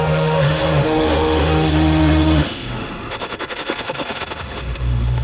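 A two-stroke gas string trimmer cutting a sod edge at full throttle, held steady, then let off to idle about two seconds in. A rapid run of sharp ticks follows, then a brief rev near the end.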